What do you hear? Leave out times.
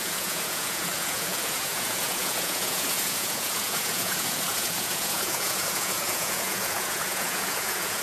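Water of a small waterfall cascading over rocks, a steady rushing.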